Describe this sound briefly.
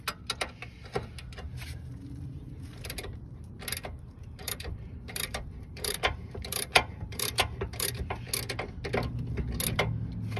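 Hand ratchet clicking as it backs out the bottom brake caliper bracket bolt.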